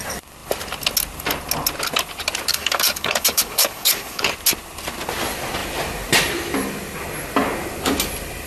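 A bicycle bottom bracket being screwed into a steel frame with a hand tool: a run of sharp metal clicks of tool on fittings. Near the end, a single click and a few softer knocks as the crankset is fitted onto the spindle.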